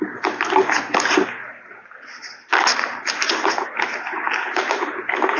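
Thin Bible pages being leafed through: two bouts of rustling paper with crisp crackles and clicks, the second starting about two and a half seconds in.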